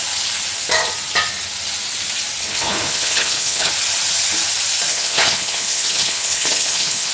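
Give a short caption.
Metal utensil clicking and knocking against a pan while stirring.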